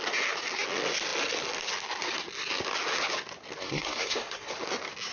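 A white latex 160 modelling balloon being twisted and bent by hand into fingers: rubbery rustling and scattered sharp ticks as the inflated latex rubs against itself and the fingers.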